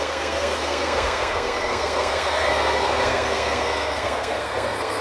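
Drilling rig machinery running: a steady low hum under a broad rushing noise, with a faint high whine.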